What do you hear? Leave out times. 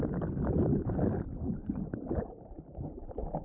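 Water rushing and churning over a waterproof action camera as it slides down a rock waterslide and goes under, heard as a loud, muffled rumble with gurgling and bubbling.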